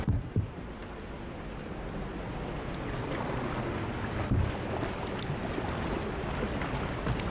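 Rushing, broken river water hissing and splashing around a kayak's bow, heard close from a bow-mounted camera. A few sharp thumps stand out, and a splash of water breaks over the bow near the end.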